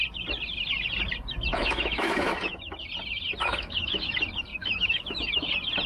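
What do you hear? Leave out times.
A flock of young Silver Laced Wyandotte chicks peeping nonstop, many short, high calls overlapping.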